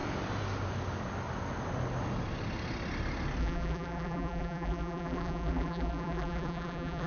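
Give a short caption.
Steady city road traffic: the continuous rumble and hiss of passing cars and other vehicles.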